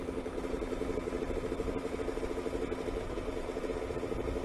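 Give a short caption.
Dirt bike engine idling steadily, with an even, rapid pulsing beat.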